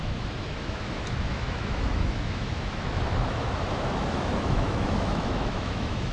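Steady rush of a fast whitewater mountain river, with wind buffeting the microphone.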